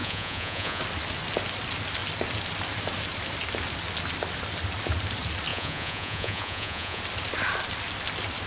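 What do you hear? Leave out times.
Heavy rain falling steadily, a dense even patter that slowly grows quieter.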